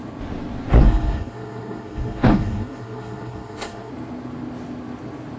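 Three heavy thuds about a second and a half apart, the third a little weaker, then a faint click about three and a half seconds in, over a steady low hum.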